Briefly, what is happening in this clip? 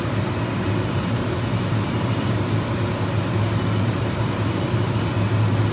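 Steady machinery drone with a strong low hum and a noisy rush above it, unchanging throughout, with a few light clicks from small hand work on top.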